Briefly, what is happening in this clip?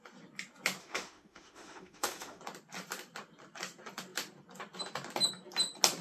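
Irregular light clicks and taps of plastic and foam model-jet parts being handled and pressed together while a part is lined up for its screws.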